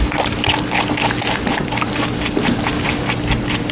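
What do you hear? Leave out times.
A rabbit chewing a slice of watermelon close to a microphone.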